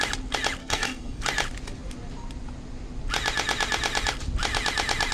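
Electric Glock-style gel blaster firing on full auto: rapid mechanical clacking at about a dozen shots a second. It comes in several short bursts, then two longer bursts of about a second each near the end.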